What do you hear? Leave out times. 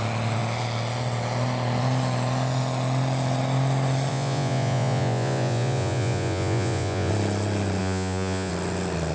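Diesel engines of farm pulling tractors running at high revs under load throughout.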